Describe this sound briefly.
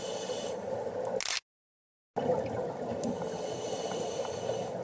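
Underwater sound picked up by a camera near scuba divers: a steady watery hum.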